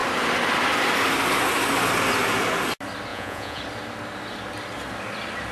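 Road traffic noise, louder and hissier for about three seconds, then an abrupt cut to a quieter, steady traffic hum.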